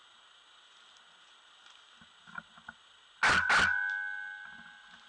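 Two loud, sharp bangs about a quarter second apart, a little past halfway, followed by a ringing tone that fades over about two seconds.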